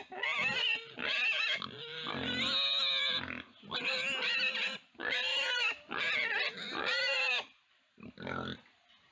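Young pigs squealing: a run of short, high calls one after another, breaking off near the end for one last call.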